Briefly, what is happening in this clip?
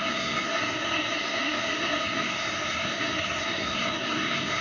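Benchtop milling machine running.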